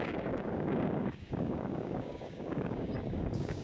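Loud wind buffeting a phone's microphone: a rough rumbling noise that dips briefly about one and a half seconds in.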